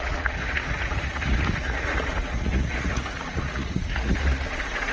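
Mountain bike rolling along a gravel road: wind rumbling on the microphone, with the tyres crunching and ticking over loose gravel.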